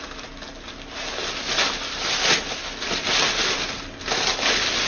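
Package wrapping crinkling and rustling as it is unwrapped by hand, in irregular bursts.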